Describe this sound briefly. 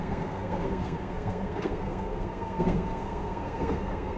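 JR Hokkaido 733 series 3000-subseries electric multiple unit running at speed, heard from inside a car.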